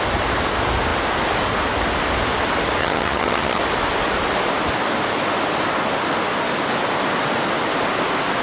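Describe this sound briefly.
Steady, loud rushing of a river in flood.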